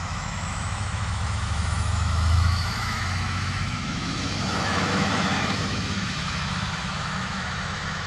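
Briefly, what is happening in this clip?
MÁV Bzmot diesel railcar passing.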